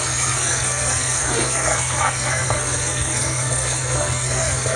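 Black-eyed beans and masala frying in oil in a pan, sizzling steadily while a spatula stirs and scrapes through them, over a steady low hum.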